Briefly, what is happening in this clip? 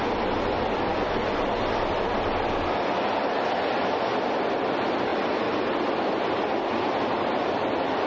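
NASA RS-25 liquid-hydrogen/liquid-oxygen rocket engine, the former Space Shuttle Main Engine, firing at full run in a static test: a loud, steady rushing roar that holds an even level throughout.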